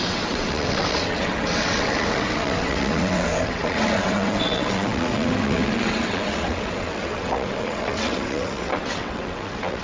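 Thick pages of a wallpaper sample book being turned by hand, with a few sharp slaps as pages land in the second half, over a steady low background rumble.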